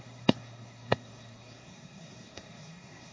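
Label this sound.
rooster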